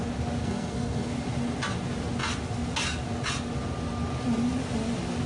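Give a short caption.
Vegetables sizzling in a REC TEC Matador's large stainless steel pan.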